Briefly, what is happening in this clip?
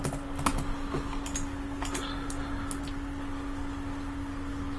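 Computer keyboard typing.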